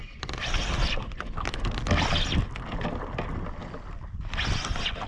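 Wind buffeting the camera microphone, with a steady low rumble that surges three times.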